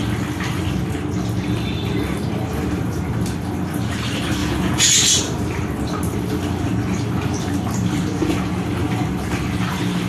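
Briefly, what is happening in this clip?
Water spray pattering steadily onto a wire budgie cage.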